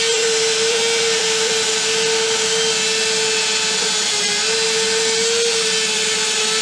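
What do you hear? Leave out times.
Handheld rotary tool with a brass wire wheel running against steel pliers. Its motor whines steadily, the pitch dipping briefly again and again as the brush is pressed onto the metal, over a steady scrubbing hiss.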